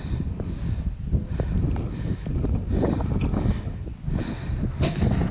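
Wind buffeting the camera microphone in uneven low gusts, with footsteps on the stony trail.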